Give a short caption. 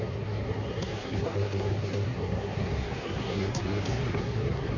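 Motor engine noise.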